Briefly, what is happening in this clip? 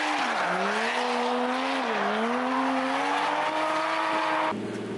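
Toyota JZX100 drift car's engine revving up and dropping back again and again as it drifts around a corner, with tyres squealing and skidding on the asphalt.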